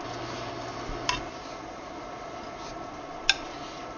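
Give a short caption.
Bread toasting in a buttered frying pan.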